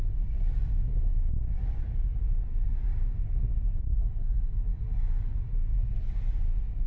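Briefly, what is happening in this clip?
Road and engine noise inside a moving car driving through city streets.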